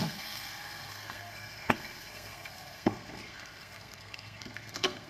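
Frying pan on a stove: a steady low hiss with a faint hum, broken by several sharp knocks and clicks of kitchenware being handled.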